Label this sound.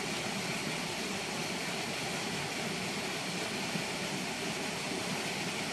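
river rapids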